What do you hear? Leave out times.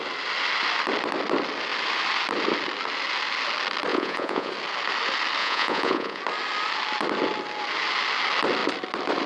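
Fireworks display.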